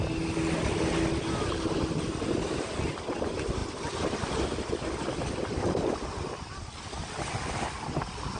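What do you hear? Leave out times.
Small waves washing onto a sandy shore, with wind on the microphone.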